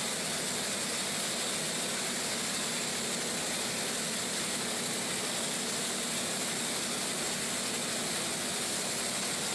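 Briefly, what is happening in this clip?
Compressed-air paraffin blow lamps burning with a steady, noisy rush as they heat the cylinder heads of a 1925 Gardner 4T5 oil engine, warming it up for starting.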